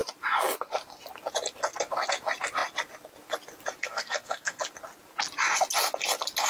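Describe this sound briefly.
Close-miked, wet chewing of soft malatang food (fried tofu and noodles in broth).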